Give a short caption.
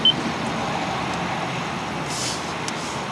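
Toyota Prius's 1.5-litre four-cylinder petrol engine running steadily, heard inside the cabin; it has started on its own to charge the hybrid battery. Three short high beeps from the dashboard touchscreen as it is pressed.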